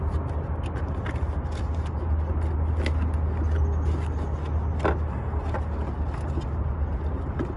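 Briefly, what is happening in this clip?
Scattered clicks, taps and rustles of cardboard spark plug boxes and a rubber-booted spark plug wire set being handled, over a steady low rumble.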